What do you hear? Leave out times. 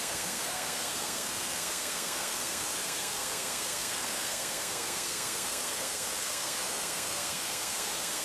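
Rain falling steadily, a dense even wash of noise, with faint voices calling out a few times.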